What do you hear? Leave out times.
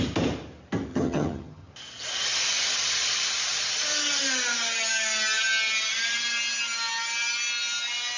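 Angle grinder cutting into the steel of the car's roof rail at the A-pillar.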